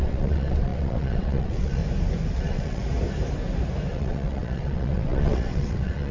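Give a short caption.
GO Transit commuter train in motion, heard from inside a passenger coach.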